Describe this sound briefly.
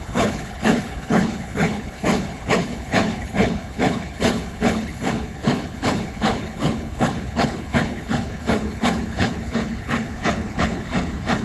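Great Western steam locomotive pulling away under load with a passenger train.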